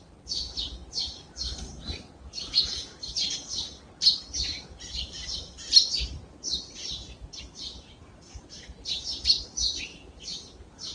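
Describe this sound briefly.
Eurasian tree sparrows chirping.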